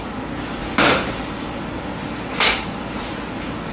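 Two clunks of kitchenware being set down, a frying pan going back onto the stovetop among them: a louder knock about a second in and a sharper, shorter one about a second and a half later.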